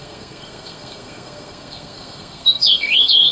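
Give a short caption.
Male common rosefinch singing.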